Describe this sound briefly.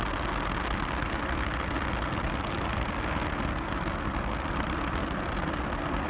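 Large rocket motor firing in a horizontal static test: a loud, steady rumbling rush of noise, heaviest in the deep bass, with no change in strength.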